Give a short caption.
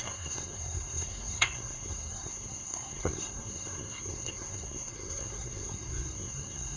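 A deck of tarot cards being shuffled by hand, giving soft riffling and a few light clicks.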